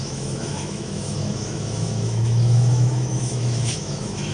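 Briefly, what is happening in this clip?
Broom sweeping a floor in short, irregular strokes, with a couple of light knocks.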